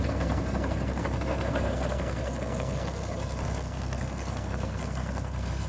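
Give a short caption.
1958 Fordson Dexter tractor's engine running steadily as it pulls a ground-driven McCormick reaper and binder through standing grain.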